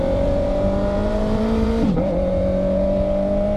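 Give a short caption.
Honda CB650R's inline-four engine under way: it runs at a steady pitch.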